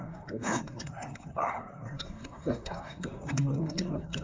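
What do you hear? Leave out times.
A dog barking over and over, in runs of barks with short pauses between.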